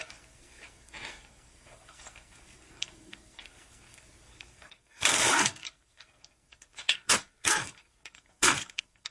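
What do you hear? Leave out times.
Pneumatic air ratchet run in a series of short bursts, backing out the 10 mm bolts that hold the water pump on a Subaru EJ257 engine block, with metal clinks of bolts and tools between the bursts.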